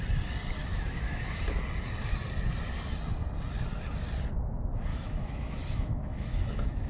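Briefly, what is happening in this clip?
SSD Trail King Pro RC rock crawler's electric motor and drivetrain whirring in stop-and-go spurts as it climbs a dirt and rock pile, with loose stones scraping and crunching under the tyres, over a steady low rumble.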